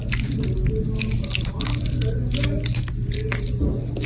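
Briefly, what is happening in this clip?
Runny, jelly-like slime squeezed and kneaded in a hand, making many small irregular wet clicks and squelches.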